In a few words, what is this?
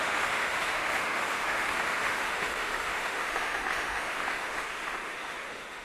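audience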